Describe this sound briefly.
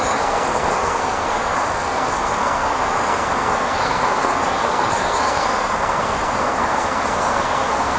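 Steady outdoor rushing noise, even throughout, with faint high bird chirps scattered through it.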